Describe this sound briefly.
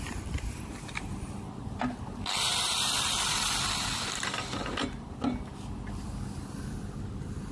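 Metal clicks and knocks as an electric drill is fitted onto the flywheel nut of an old Rover lawnmower engine.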